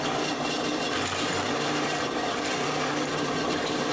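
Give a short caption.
Drill press boring into a metal clamp body.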